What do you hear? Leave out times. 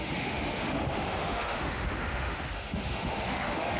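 Sea surf washing onto the shore, with wind buffeting the microphone as a low rumble.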